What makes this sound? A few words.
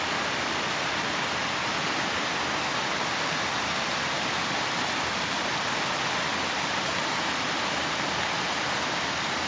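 stream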